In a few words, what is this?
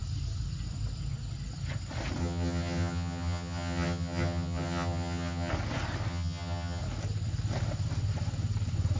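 plastic sack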